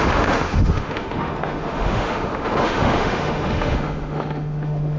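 Black polyethylene tarp crinkling and rustling as it is carried and dropped onto a sand pad, with a thump about half a second in. A steady low hum comes in underneath.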